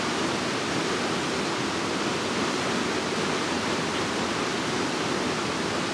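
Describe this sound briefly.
Waterfall rushing steadily: a constant, even wash of falling water.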